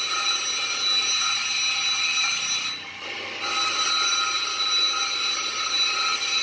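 Steel meat grinder blade pressed against a spinning grinding wheel to sharpen it: a steady grind with a high ringing tone. It breaks off for a moment about two and a half seconds in and again near the end.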